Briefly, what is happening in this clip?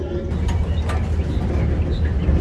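Open-air tourist tram running along sandy resort paths: a steady low engine rumble with frequent rattles and knocks from the open carriages.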